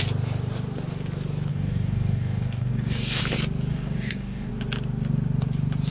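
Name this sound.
tubing handling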